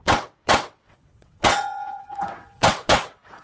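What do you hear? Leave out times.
Handgun shots fired in quick pairs and short strings, with the brief ringing of steel targets being hit.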